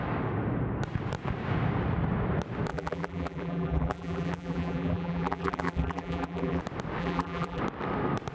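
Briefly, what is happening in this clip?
Fireworks display.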